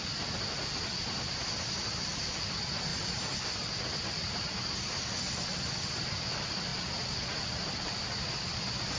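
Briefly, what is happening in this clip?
Insects calling in one continuous high-pitched drone, with a higher, softer layer that comes and goes.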